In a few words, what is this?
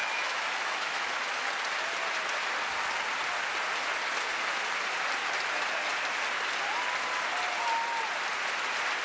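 audience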